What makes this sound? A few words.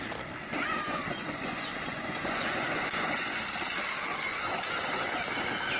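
toy quad bike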